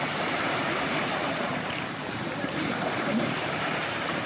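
Lake water lapping and splashing in the shallows around people wading beside an inflatable dinghy, with wind noise on the microphone.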